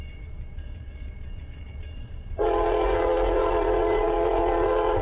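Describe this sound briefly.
Horn of an approaching CSX diesel locomotive.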